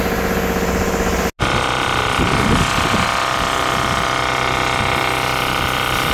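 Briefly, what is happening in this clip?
Compressed-air spray-painting rig running steadily.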